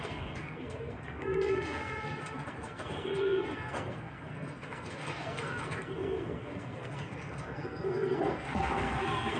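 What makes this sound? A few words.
pigeon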